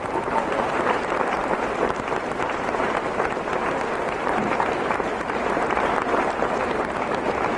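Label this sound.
audience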